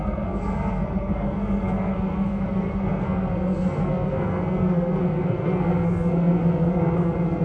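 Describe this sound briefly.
Metro train running through a tunnel: a steady motor hum over a low rumble.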